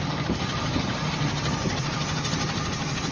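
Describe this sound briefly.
Burrell steam traction engine running along the road, heard from its footplate: a steady, fast mechanical clatter from the engine and its gearing.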